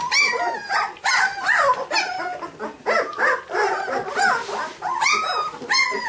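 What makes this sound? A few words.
puppies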